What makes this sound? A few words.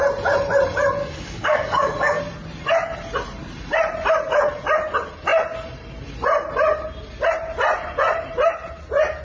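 dog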